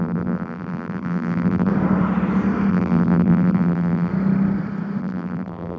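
Lockheed C-130 Hercules's four turboprop engines humming as it flies past low overhead, a steady propeller tone with rushing noise that grows to its loudest about halfway through and then fades.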